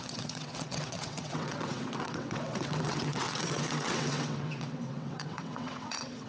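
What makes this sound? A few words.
chip bag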